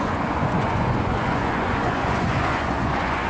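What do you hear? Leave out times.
Steady road traffic noise with cars passing along a main road.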